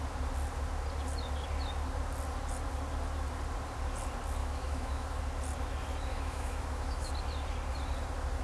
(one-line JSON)
{"title": "In den Reben, Kallstadt, Deutschland - In Kallstadt summen die Bienen", "date": "2022-06-10 15:00:00", "description": "Natur, Weinreben, Bienen summen, Vögel singen, Fahrgeräusche von Straße, Land", "latitude": "49.50", "longitude": "8.18", "altitude": "152", "timezone": "Europe/Berlin"}